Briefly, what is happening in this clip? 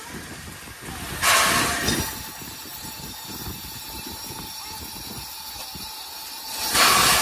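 Standing NZR Ab class steam locomotive hissing steam.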